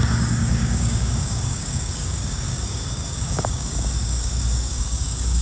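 Crickets and other insects chirring steadily over a low, steady rumble, with one faint click a little past the middle.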